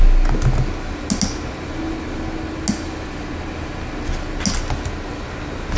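Computer keyboard keys clicking in scattered single taps a second or more apart, then a few quicker keystrokes near the end, with a low dull thud at the start and again near the end.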